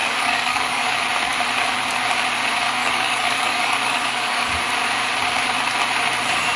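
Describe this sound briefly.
Portable battery-powered single-serve blender running steadily, its blade churning frozen strawberries and oats in water.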